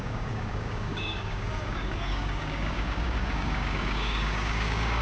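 Large flatbed truck's engine rumbling low as the truck drives slowly past close by, growing louder as it draws alongside, over road noise. A couple of short high beeps sound about one and four seconds in.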